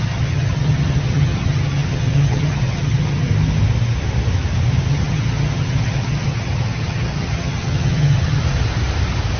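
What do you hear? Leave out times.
Steady rushing hiss of water cascading down a fountain's water walls.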